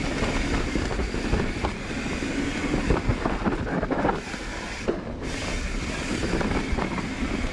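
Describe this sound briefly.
Mountain bike descending a rough trail at race speed: tyres on dirt and rock, with the chain and frame rattling in a constant dense clatter over a steady rumble.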